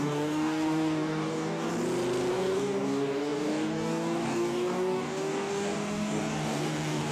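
Several winged stock car engines racing around an oval, their notes overlapping, with the loudest note climbing steadily in pitch as that car accelerates.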